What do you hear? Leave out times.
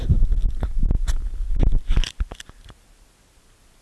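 Handling noise on a Water Wolf underwater camera's own microphone: a knock.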